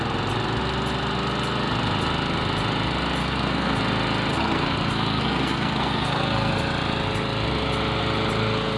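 Petrol walk-behind lawn mower running steadily at working speed while being pushed over grass, its small single-cylinder engine humming without a break.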